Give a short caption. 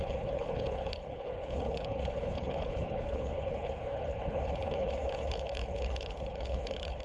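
Loud, steady wind rush on the microphone with road-bike tyre noise on asphalt, from a bicycle riding at speed.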